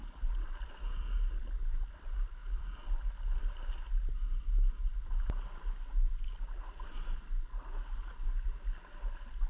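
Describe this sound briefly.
River water sloshing and splashing around a wader's legs, with a strong, uneven low rumble. A steady, faint high buzz sits in the background.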